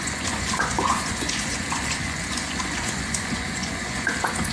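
Vinegar squeezed from a plastic squeeze bottle, trickling in a thin stream onto chopped vegetables and spices, with a few small drip ticks.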